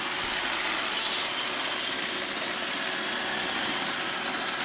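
iRobot Roomba 786p robot vacuum running, a steady even whirr from its vacuum motor.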